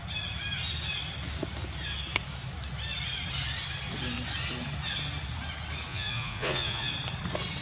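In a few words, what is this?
animal calls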